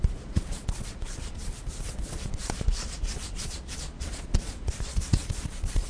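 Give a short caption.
Fingertips and long fingernails rubbing and scratching over the bare skin of a man's neck and shoulders, close to the microphone: a steady run of many quick, soft, scratchy strokes.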